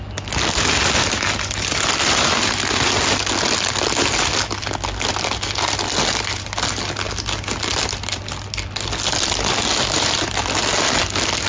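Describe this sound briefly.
Clear plastic packaging bag around a plush cushion crinkling and rustling as it is handled and opened, in irregular bursts with a couple of brief lulls.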